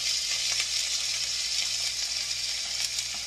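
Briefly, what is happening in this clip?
Onions frying in a little hot oil in a pot, sizzling with a steady hiss and a few sharp pops.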